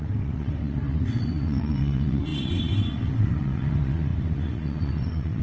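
A steady low hum with several held low tones, like a machine or an appliance running.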